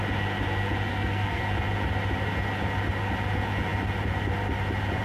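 Hoover WDYN 11746 PG8 washer-dryer tumbling a wet rug in rinse water: a steady hum from its inverter motor, with water sloshing in the drum.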